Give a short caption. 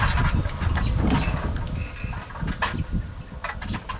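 Wind buffeting the microphone with an uneven low rumble, with scattered sharp clicks and light metallic clinks over it.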